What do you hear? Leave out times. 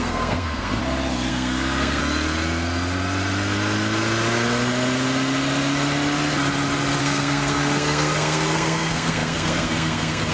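Kawasaki sportbike engine under way.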